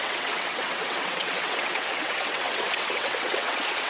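Water of a shallow, rocky stream running over stones, a steady rushing.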